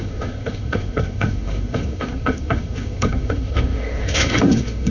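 Paintbrush stirring paint in a palette well, clicking lightly against the palette about four or five times a second. A louder scrape and a sharp knock near the end.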